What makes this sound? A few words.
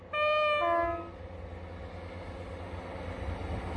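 train horn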